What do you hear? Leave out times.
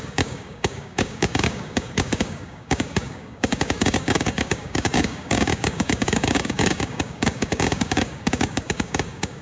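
Vedikettu fireworks.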